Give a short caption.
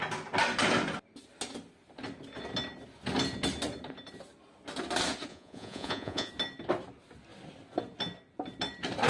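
Irregular clatter of knocks and scrapes from objects being handled, coming in clusters with short pauses between them.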